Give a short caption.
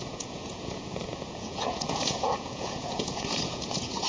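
A rooster and a Labrador scuffling on dirt: scattered scuffs and pecks.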